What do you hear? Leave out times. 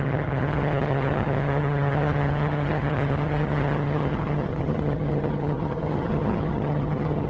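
Motorcycle engine running steadily under way over a constant rushing noise.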